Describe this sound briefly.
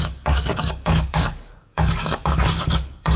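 Chalk scratching on a blackboard in a run of short strokes as letters are written.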